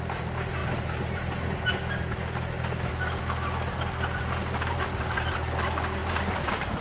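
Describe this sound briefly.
Bristol 25 crawler dozer running steadily under load, with the rattle and clatter of its steel tracks as its angled blade pushes a pile of pine needles and soil along the track.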